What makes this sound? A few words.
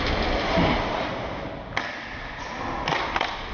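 airsoft gun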